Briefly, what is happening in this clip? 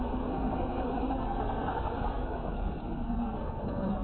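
Scale RC crawler's brushed 540 electric motor and drivetrain running while its tyres churn and splash through shallow water and mud.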